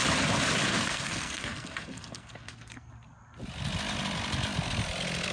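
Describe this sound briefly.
Felled trees cracking and crashing to the ground.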